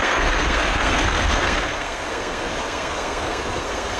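Small creek running over logs and stones, a steady wash of water. It is louder for about the first two seconds, then settles to a softer, even flow.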